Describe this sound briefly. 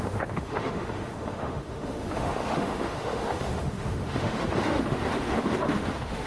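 Snowboard sliding and scraping over packed snow, with wind on the microphone.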